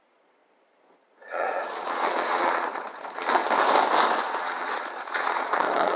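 Loud rustling and crackling close to the microphone, which starts suddenly about one and a half seconds in and keeps on to the end.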